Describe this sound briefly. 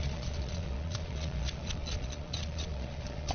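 Scales being scraped off a black porgy (black sea bream) with a blade: quick, irregular crackling scratches, stroke after stroke, over a steady low hum.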